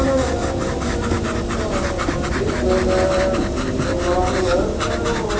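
Permanent marker tip scratching on canvas in quick, short, repeated strokes, several a second, as a scalloped bush outline is drawn.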